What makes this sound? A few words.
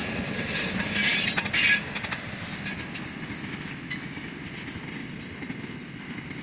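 freight train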